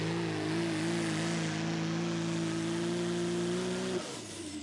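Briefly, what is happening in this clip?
Turbocharged diesel engine of a Dodge Ram pro stock pulling truck held at high revs under full load as it drags the sled.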